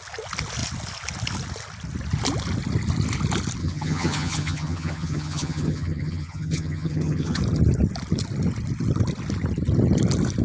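Wind buffeting the microphone in uneven gusts, with water lapping and trickling beneath it.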